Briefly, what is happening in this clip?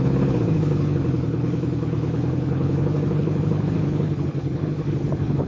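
Motorcycle engine running, its pitch rising and falling as the throttle changes.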